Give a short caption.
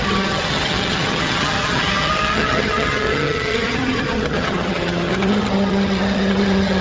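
The 125cc two-stroke engine of a KZ shifter kart at race pace, heard onboard. Its pitch repeatedly climbs, drops sharply and climbs again as it is driven through the gears and braked into corners.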